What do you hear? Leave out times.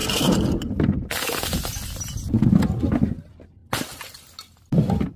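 Glass jars and bottles smashing on impact, glass shattering and crunching. The sound comes in four or five separate short bursts with abrupt cuts between them.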